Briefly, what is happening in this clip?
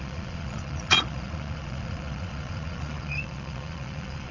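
Geoprobe direct-push drill rig's engine and hydraulics running with a steady low drone.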